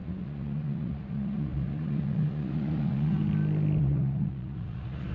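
An engine running steadily with a low hum, and a rushing noise that swells briefly near the end.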